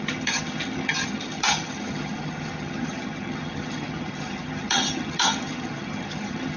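Metal spoon clinking and scraping against a plate during eating: a few sharp clinks, the loudest about a second in and a pair half a second apart a little past halfway, over a steady low hum.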